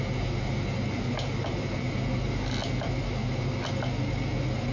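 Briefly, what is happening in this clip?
Small ultrasonic cleaner running with a steady low buzz, with a few faint ticks in the first part.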